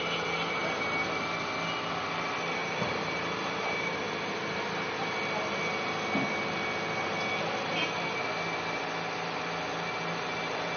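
Hitachi crawler excavator's diesel engine running steadily under hydraulic load while the machine holds itself up on its boom and bucket, with a thin steady high whine over it. A couple of light knocks come about two-thirds of the way through.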